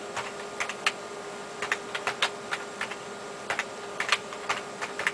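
Keys being typed on a computer keyboard: about twenty sharp clicks in uneven runs as a line of code is entered, over a faint steady hum.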